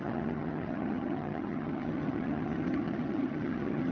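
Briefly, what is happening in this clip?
Miniature steam railway train running along its track, a steady rumble of wheels on rail.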